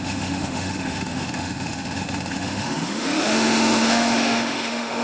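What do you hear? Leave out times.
1964 Chevelle drag car's engine running rough at the starting line.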